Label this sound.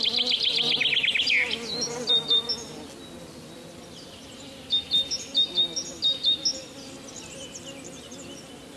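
birds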